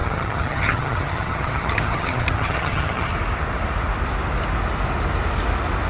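Outdoor ambience: a steady low rumble, with a few faint short high chirps about a second in and again around two seconds in.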